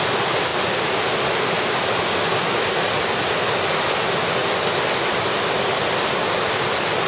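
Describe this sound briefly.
Mountain stream rushing steadily over boulders and small cascades, an even, unbroken rush of water.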